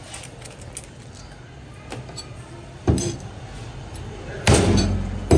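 Cleaver knocking against a whole carp and the plastic cutting block as the fish is cut: one sharp knock about two and a half seconds in and two louder knocks close together near the end, with faint handling clicks before.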